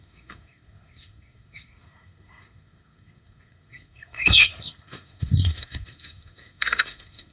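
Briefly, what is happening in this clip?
Natal spurfowl close to the microphone.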